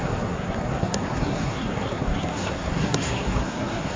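Wood campfire crackling, with sparse sharp pops and snaps at irregular intervals over a steady low background rumble, and a few faint short bird chirps.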